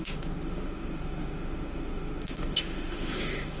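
Light clicks and taps of small thin metal cutting dies being handled and set down on stamped card, with one sharp click just after the start and a few fainter ones about two and a half seconds in.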